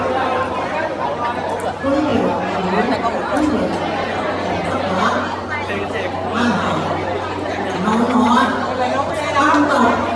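Chatter of many guests talking at once in a large, echoing banquet hall, with a steady low hum underneath.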